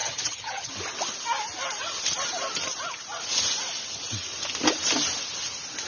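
Short, scattered animal cries among the rustle of grass stalks brushing the camera, over a steady high hiss.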